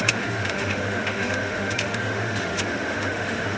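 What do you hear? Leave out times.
Several short clusters of metallic clinks and rattles from tools and alternator hardware being handled, over a steady mechanical hum with several held tones.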